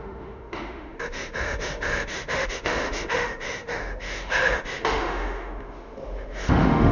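A person panting hard, quick breaths in and out one after another; near the end a louder rush of noise comes in.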